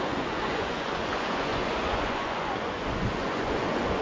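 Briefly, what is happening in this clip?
Steady wash of small sea waves on a beach, with wind rumbling on the microphone.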